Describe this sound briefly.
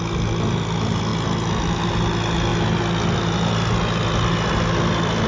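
Kubota M6040SU tractor's four-cylinder diesel engine running steadily as it drives through deep water and mud, towing a trailer, with water churning around the wheels and blade.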